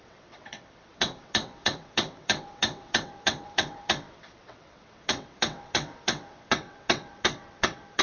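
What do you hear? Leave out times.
Hammer striking a steel rod clamped in a bench vise, bending it into a pump handle.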